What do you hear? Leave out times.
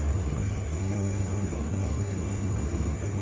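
Single-engine turboprop of a Cessna Caravan running with a steady, loud drone and a strong low hum.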